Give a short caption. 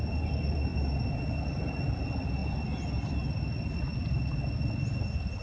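Insects trilling in one steady, unbroken high tone over a low rumble, with a few faint short chirps and ticks scattered through.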